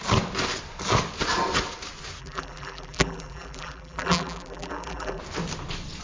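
Paper towel crinkling and rustling as hands rub and crumple it, with several sharper crackles.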